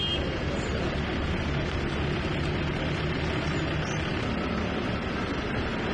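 Steady outdoor background noise with a low rumble like road traffic, and a brief high double beep just after the start.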